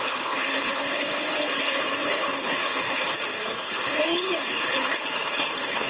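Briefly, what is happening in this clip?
Off-road vehicle's engine heard from inside the cabin, with the footage sped up so it sounds high and whiny.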